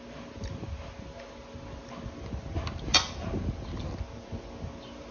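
Cutlery and dishes clinking as people eat: a few light clicks, with one sharper clink about three seconds in, over a steady low hum.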